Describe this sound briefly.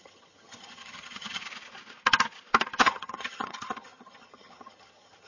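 Loose dry soil pouring out with a soft hiss.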